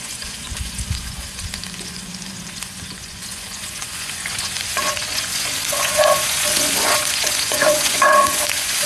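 Sliced onions and garlic sizzling in oil in a cast-iron skillet, the frying growing louder about halfway through. A wooden spoon stirs them, scraping and knocking against the pan several times near the end.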